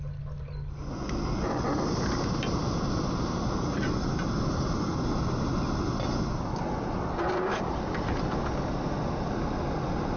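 Small canister camp stove burner hissing steadily, coming on about half a second in, with a few light clinks of the metal pot and lid and a short louder knock a little past the middle.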